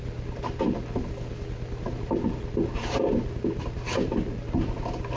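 Long kangaroo-leather whip strands being handled and sorted: irregular soft knocks, slaps and rustles as the strands are pulled and swung against each other and the bench, loudest about three seconds in.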